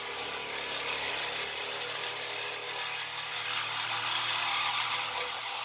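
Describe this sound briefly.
Scattered clicks and knocks of parts being handled.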